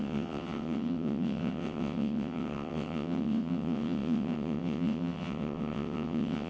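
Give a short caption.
Railroad passenger car rolling fast downhill.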